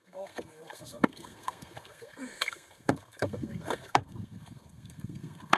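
A kayak and its paddle knocking and scraping against shore rocks, with water sloshing around the hull; a series of sharp, irregular knocks, the loudest about a second in, then around three, four and near six seconds.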